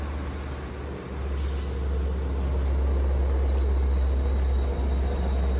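Long Island Rail Road bi-level passenger coaches rolling past at speed, wheels running on the rails with a heavy low rumble that grows louder about a second in. A faint high wheel squeal comes in partway through.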